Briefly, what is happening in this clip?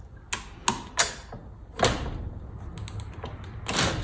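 Socket wrench ratcheting in short runs of sharp clicks while a clutch pressure-plate bolt is tightened. The wrench is a click-type torque wrench being brought up to torque.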